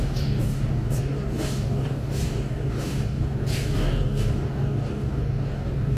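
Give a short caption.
Eating with a metal spoon from a stainless-steel bowl: irregular soft clicks and clinks of the spoon, with chewing, over a steady low hum.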